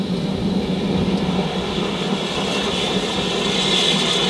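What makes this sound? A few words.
steam locomotive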